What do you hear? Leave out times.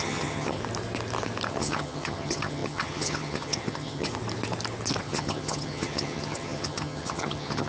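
Baby cinnamon capuchin monkey suckling from a bottle nipple.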